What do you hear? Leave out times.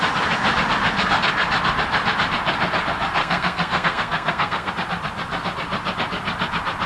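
Steam-hauled train of coaches clattering over the rail joints, fading as it runs away.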